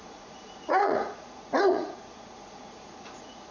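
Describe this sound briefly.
Old English Sheepdog barking to be let in.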